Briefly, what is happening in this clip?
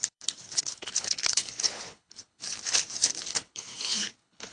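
Foil wrappers of NBA Hoops trading card packs crinkling and tearing as several packs are cut open and pulled apart, one after another, in a run of bursts with short pauses between them.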